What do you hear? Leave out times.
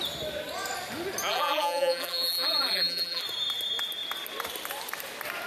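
Basketball game in an echoing gym: a ball dribbled and bouncing on the hardwood court, with indistinct voices of players and spectators.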